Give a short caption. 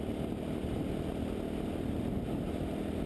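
Go-kart engine running continuously under load, heard up close from the kart itself, its pitch rising and falling as the revs change through the corners.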